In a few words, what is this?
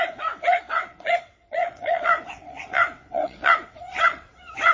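dog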